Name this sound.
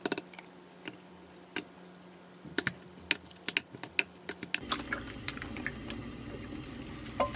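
frying vegetables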